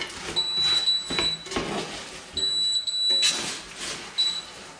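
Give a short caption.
Induction hob beeping.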